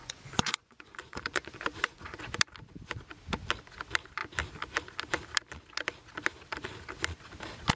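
Irregular light clicks and taps of small objects being handled, several a second, with a short pause about a second in.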